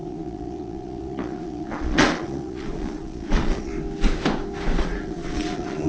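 A hollow interior panel door being swung and handled, giving a series of short knocks and clunks against a faint steady hum.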